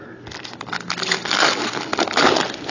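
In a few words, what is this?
card pack wrapper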